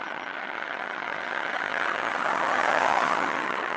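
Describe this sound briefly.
Road traffic passing.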